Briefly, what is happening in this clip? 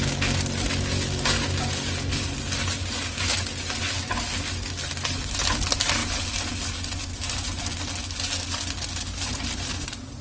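Pollack skins crackling and rustling as they are stirred and tossed in a hot nonstick pan, the skins curling up as they turn chewy.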